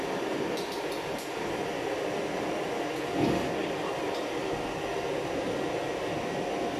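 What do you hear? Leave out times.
Gas burner of a commercial stainless-steel Chinese wok range running with a steady loud rush of flame.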